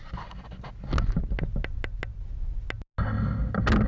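A quick series of sharp knocks and clicks, about half a dozen in a second and a half. The sound drops out completely for a moment about three seconds in, then a steady low hum returns with another loud knock.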